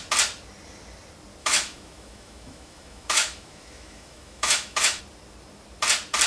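Sony camera's shutter firing about eight times, sharp clicks coming singly and in quick pairs as frames are taken in short bursts.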